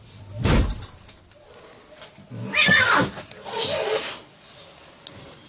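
A calico cat hisses and spits at another cat that comes near its litter box. The outbursts come in three: a sharp one about half a second in, the loudest and longest, with a yowling edge, about two and a half seconds in, and a shorter one just after. It is a defensive warning to keep the other cat away.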